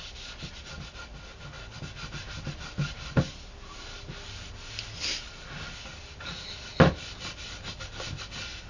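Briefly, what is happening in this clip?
A cloth rag rubbing back and forth over a wooden cutting board, working in butcher block oil. A few sharp knocks stand out.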